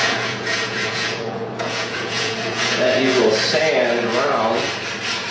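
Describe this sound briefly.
Small hand block plane shaving a wooden paddle blank in repeated strokes.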